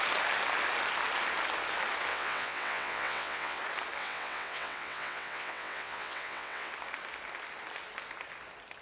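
Audience applauding. The clapping is loud at first, eases off and dies away in the last second.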